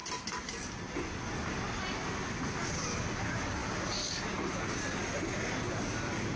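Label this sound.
mixing tin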